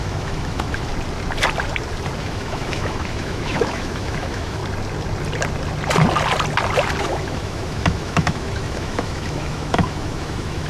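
A hooked carp splashing at the surface of the water as it is drawn over a landing net, with the loudest flurry of splashes about five and a half seconds in and scattered single splashes and knocks before and after.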